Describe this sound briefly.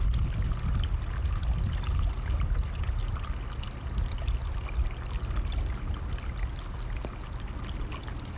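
Running stream, a steady rush of water.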